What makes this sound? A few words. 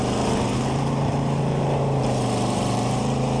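combine engine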